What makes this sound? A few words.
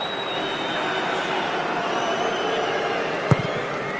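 stadium crowd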